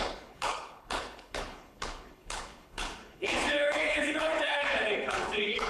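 Hand claps keeping a steady beat, about two a second, as a count-in. About three and a half seconds in, voices come in singing over the clapping.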